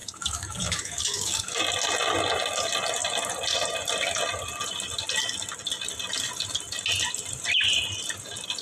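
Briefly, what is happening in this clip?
Thin stream of water from a kitchen faucet running onto a wire birdcage and into a stainless-steel sink, splattering and dripping steadily, with a few louder splashes standing out.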